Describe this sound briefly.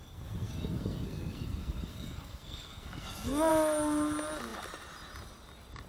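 Electric RC plane's motor and propeller whining on a pass.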